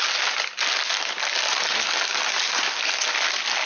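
Clear plastic bags crinkling and rustling continuously as they are pushed by hand into a fabric tool bag.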